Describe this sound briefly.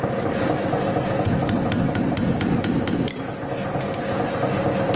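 Steel struck on an anvil with separate, irregular blows, some leaving a ringing tone.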